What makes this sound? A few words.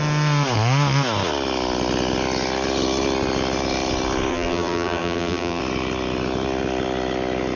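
chainsaw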